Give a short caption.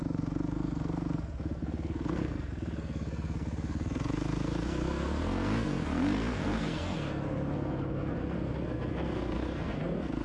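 Dirt bike engine running under way, its note rising and falling as the throttle is opened and closed.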